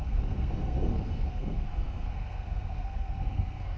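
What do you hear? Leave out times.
Large container ship passing close by: its engines and machinery give a steady low rumble, with a constant hum and a few higher tones above it.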